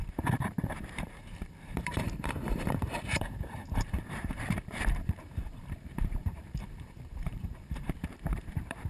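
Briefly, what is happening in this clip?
Footsteps on a dry dirt-and-stone trail, mixed with irregular knocks and rustling from the hiker's handling of rope leashes.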